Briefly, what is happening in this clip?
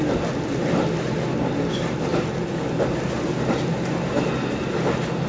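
Steady running noise heard inside a KiHa 40 diesel railcar under way: engine and wheels on the rails, with a few light clicks.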